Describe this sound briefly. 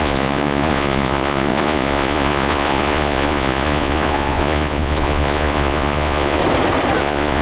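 Microburst storm wind and rain around a sailboat, a loud, steady rush with heavy wind noise buffeting the microphone.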